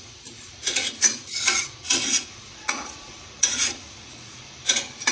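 Metal spatula stirring and scraping split mustard seeds across the bottom of a dry stainless steel pan as they are roasted on a low flame, in a series of irregular scrapes.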